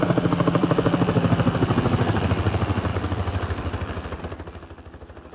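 Two-bladed crop-dusting helicopter flying low past, its main rotor beating out a fast, even chop over the engine. The sound is loud at first and fades over the last couple of seconds as it moves away.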